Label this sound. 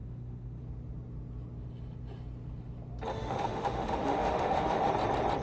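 sewing machine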